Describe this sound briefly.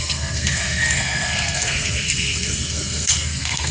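Scattered clicks and small knocks of hard plastic and metal parts being handled as the throttle cable is fitted to a brush cutter's engine, over a steady low background hum.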